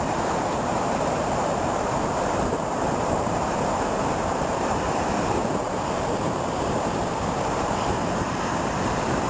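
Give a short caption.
Rough sea surf breaking in stormy weather, with wind on the microphone.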